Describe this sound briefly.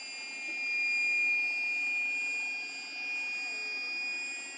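Electric hydraulic pump of a PJ tandem dump trailer running as it powers the dump bed back down: a steady, high-pitched whine of several tones.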